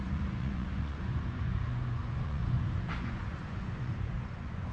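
A steady low mechanical hum, like a running motor, over a general background rush.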